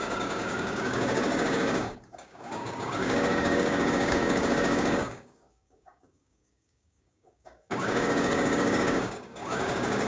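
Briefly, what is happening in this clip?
Brother electric sewing machine stitching in four short runs.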